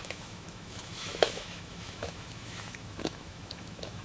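A few sharp crunches of small hard Nerds candy pieces being bitten and chewed, the loudest about one and a half seconds in.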